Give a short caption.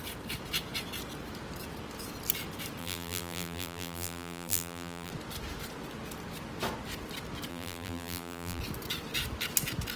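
Yellowtail snapper being scaled with a metal spoon.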